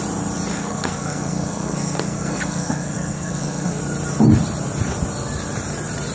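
Steady high-pitched drone of insects, with a few faint clicks and one low thump about halfway through.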